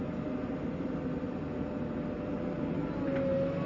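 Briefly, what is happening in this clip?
Diesel engine of a JCB 3DX backhoe loader running steadily under working load with a steady whine while it digs and loads mud.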